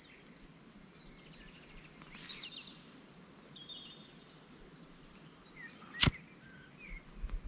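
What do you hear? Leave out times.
Lighter sparked and burning to melt the cut end of 550 paracord so it won't fray.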